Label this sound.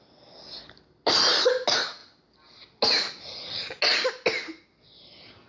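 cough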